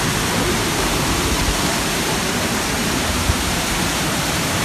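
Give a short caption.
Waterfall pouring down rockwork and splashing into a pool: a loud, steady rush of falling water.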